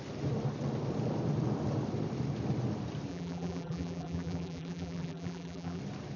London, UK - Thunderstorm, 22nd July at 23:00